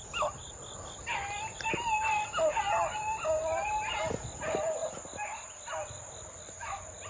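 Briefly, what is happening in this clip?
A pack of beagles baying on a rabbit track.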